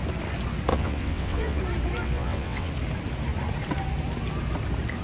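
Outdoor ambience of a group on foot: faint distant voices over a steady low rumble, with a light click about half a second in and another near the end.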